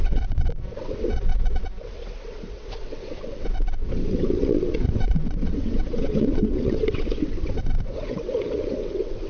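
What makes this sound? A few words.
underwater water noise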